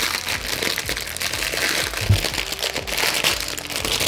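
Clear plastic packaging crinkling and rustling in the hands as a small wrapped item is unwrapped: a continuous run of irregular crackles.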